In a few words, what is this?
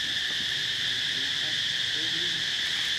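insects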